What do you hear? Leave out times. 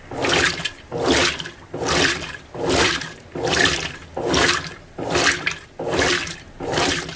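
Mueller Energy 8 kg top-load washing machine agitating a low-level load of whites.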